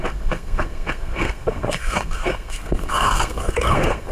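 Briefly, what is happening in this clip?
Close-up biting and chewing of a block of frozen milk ice: rapid, dense crunching and cracking.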